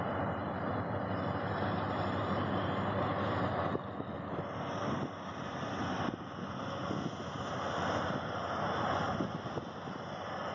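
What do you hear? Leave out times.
Preet 987 combine harvester running steadily while cutting and threshing wheat.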